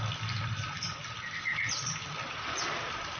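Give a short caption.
Water from a hose pouring and splashing into a koi tank.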